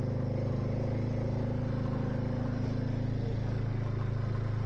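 ATV engine running steadily at low revs, an even drone that holds its pitch without revving up.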